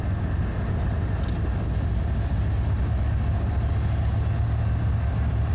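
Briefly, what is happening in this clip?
BNSF double-stack container train rolling past.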